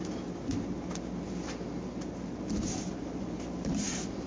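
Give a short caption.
Bare feet thudding on foam mats during a karate kata.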